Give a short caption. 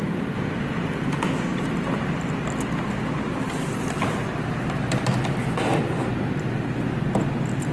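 Cables being handled and plugged in: scattered sharp clicks of plastic plugs and connectors knocking into ports, over a steady low background hum.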